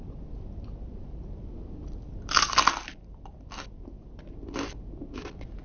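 A loud crunch as a crisp yellow fried cracker is bitten, about two and a half seconds in, then crunchy chewing, about two crunches a second.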